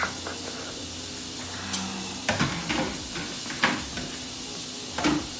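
Steady sizzling hiss of butter in a hot skillet, with a few light knocks and clatters from kitchen handling.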